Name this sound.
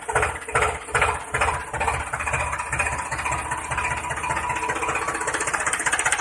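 tractor engine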